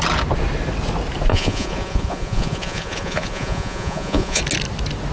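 A few sharp knocks and clicks from tackle and the boat's deck as a crappie is brought aboard: a short rustle at the start, one knock about one and a half seconds in, and two quick knocks near the end. Under them runs a low, steady hum.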